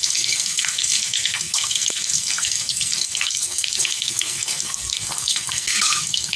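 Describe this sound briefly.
Pork belly deep-frying in hot oil in a wok.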